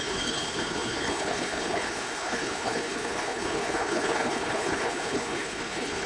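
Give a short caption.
Siphon-nozzle oil burner firing, a steady rush of burning oil spray and air.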